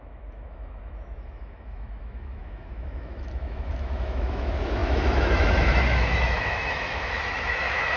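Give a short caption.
Class 40 diesel locomotive passing at the head of a train of coaches, with a Class 90 electric on the rear.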